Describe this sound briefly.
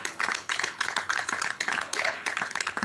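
Small audience applauding: many separate hand claps.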